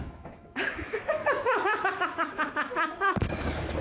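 A person laughing in a quick run of high-pitched ha-ha pulses, starting about a second in. Near the end the laughter cuts off abruptly into steady background noise.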